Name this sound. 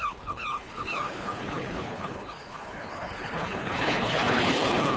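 gull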